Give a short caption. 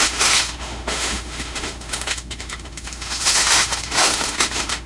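Plastic cello wrappers of 2019-20 Panini Prizm basketball card packs crinkling and tearing as they are handled and ripped open. The louder rustling comes in three bursts.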